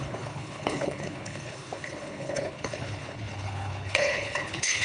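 Cubed chayote (chow chow) tipped from a plastic plate, the pieces dropping into wet, half-cooked moong dal in an aluminium pressure cooker, with a few light knocks. About four seconds in comes a louder clatter of kitchenware. A low steady hum runs underneath.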